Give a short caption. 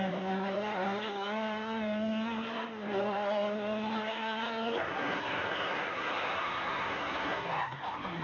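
Rally cars on a special stage: engines revving hard and dropping back through the gears again and again, with tyres squealing. The sound jumps abruptly several times from one car to the next.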